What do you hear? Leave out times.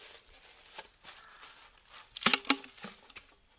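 Sharp, irregular knocks and scraping of a bolo knife working a green bamboo tube, with bamboo tubes being handled.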